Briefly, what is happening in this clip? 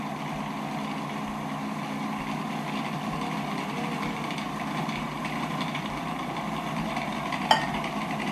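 Food processor motor running steadily while it mixes flour with warm wine and oil into a dough.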